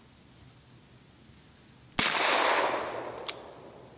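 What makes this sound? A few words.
revolver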